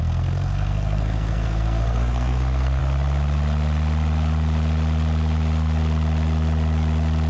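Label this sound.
airplane engine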